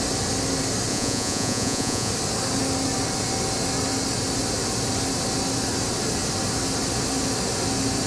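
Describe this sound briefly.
Steady hum and hiss of machinery running in a plant.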